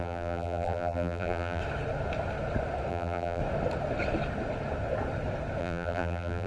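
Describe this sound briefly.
Muffled underwater sound of an underwater hockey game heard from below the surface of a pool: a steady low rumble of moving water and swimmers, with scattered faint sharp clicks and knocks.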